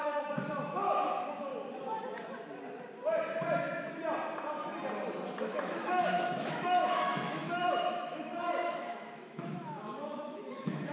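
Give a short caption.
A basketball bouncing on a sports-hall floor amid people's voices calling out, in a large hall.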